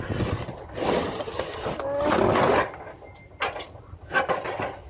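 Old wooden window frame scraping and knocking as it is worked out of its opening in the wall, with the loudest scrape about two and a half seconds in and a few short knocks after.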